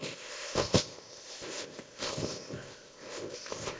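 Footsteps on wooden floorboards with scattered light knocks, and one sharp click about a second in.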